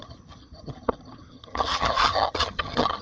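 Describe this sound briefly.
Hands handling a tractor spark plug wire: a few light clicks and taps.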